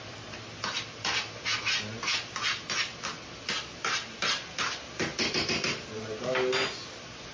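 A metal utensil mashing boiled potatoes in a metal saucepan, clicking and scraping against the pan in quick strokes that come thickest and loudest about five seconds in.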